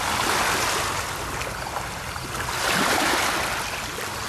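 Small waves lapping and washing onto a stony beach, one wash swelling louder about three seconds in.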